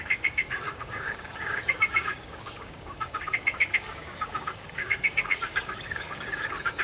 Chemin des Ronferons, Merville-Franceville-Plage, France - Birds and frogs
Birds and frogs during the covid-19 pandemic, Zoom H3VR, Binaural.
Normandie, France métropolitaine, France, April 2020